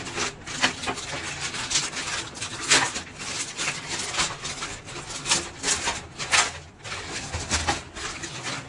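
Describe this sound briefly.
Knocks and clatter of a plastic induction-cooker body frame being handled on a workbench.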